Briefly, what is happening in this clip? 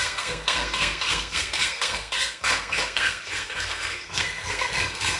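Irregular scraping and tapping on the ribbed plate of a hot electric contact grill as loose fried breadcrumbs are gathered up, with a steady crackle of hot oil underneath.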